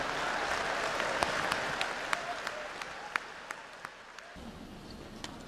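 Audience applause that thins out into a few scattered individual claps, then cuts off abruptly about four and a half seconds in.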